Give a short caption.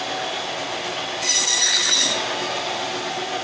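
Electric meat band saw running with a steady whine, broken by several short high-pitched squeals as the blade cuts through goat ribs and bone.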